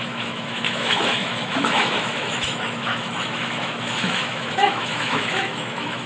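A dog whining, with a few short, high cries.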